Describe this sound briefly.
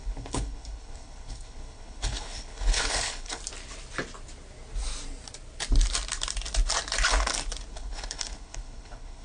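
Trading cards handled on a table with light clicks and taps.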